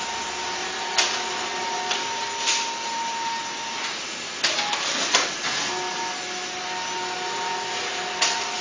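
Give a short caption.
Xerox DocuColor 250 colour laser copier-printer running a print job: a steady whir of its fans and motors.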